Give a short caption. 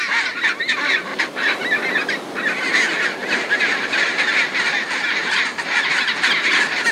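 Chinstrap penguin colony calling: many birds at once, a dense chatter of overlapping calls.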